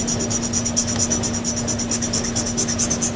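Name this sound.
needle file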